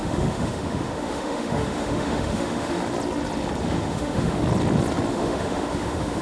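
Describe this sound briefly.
Mi-8 helicopter hovering, its main rotor and twin turboshaft engines running loud and steady, over an uneven low rumble.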